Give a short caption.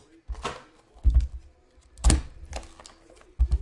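Irregular knocks and thumps as a sealed trading-card box is handled, its wrapper torn off and its lid opened, with sharp clicks on each hit.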